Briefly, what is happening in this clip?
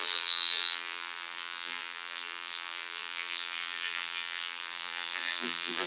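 Rice being washed by hand in a stainless steel pot.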